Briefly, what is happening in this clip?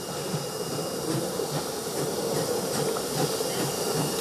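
Former Commonwealth Railways NM-class steam locomotive NM25 working along under steam.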